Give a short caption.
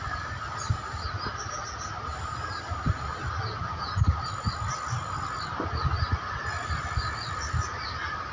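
Outdoor ambience of birds chirping against a steady high drone, with low rumbling bumps and a few sharp knocks from the handheld phone's microphone.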